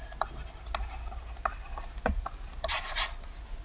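Stylus writing on a tablet: faint scratches and light taps of the nib as a word is written and underlined.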